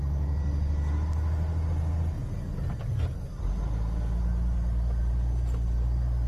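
Heavy vehicle's diesel engine running, heard from inside the cab while it drives slowly through a soft, muddy field. About two and a half seconds in, the engine drone breaks up and dips for a moment, then comes back steady and slightly lower.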